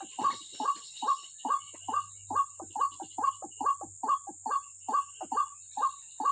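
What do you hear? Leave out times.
White-breasted waterhen calling.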